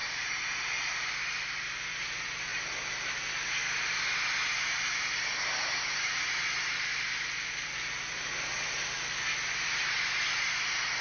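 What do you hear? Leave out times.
Pressure washer spraying a brick wall.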